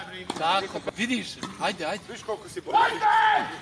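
Men talking excitedly, with one loud drawn-out shout about three seconds in. A few sharp knocks are heard between the words.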